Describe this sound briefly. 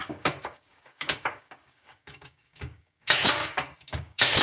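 Brad nailer firing 3/4-inch brad nails into wood.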